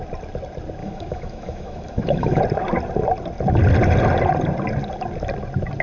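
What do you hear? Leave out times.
Scuba diver breathing through a regulator underwater.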